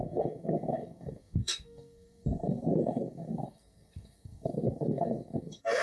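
A pet's low rumbling, heard as three pulsing stretches of about a second each with short pauses between, made while it licks itself.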